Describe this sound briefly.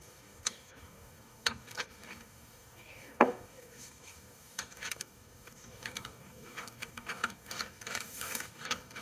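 Small metal parts clicking and clinking as an idler pulley and its bolt are handled and fitted onto a supercharger belt tensioner bracket on a wooden workbench.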